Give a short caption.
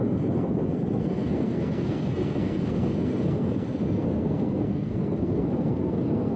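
Steady rumble and rush of a Vivalto double-deck passenger train running along the line, heard inside the carriage on the upper deck.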